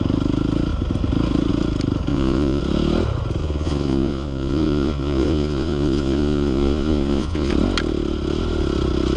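Enduro dirt bike engine running steadily under load as the bike climbs a steep slope, with a few knocks and clatter from the bike going over rough ground.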